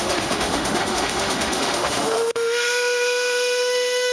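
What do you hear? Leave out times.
Two-foot-gauge train running along the track with a steady rattle and rumble.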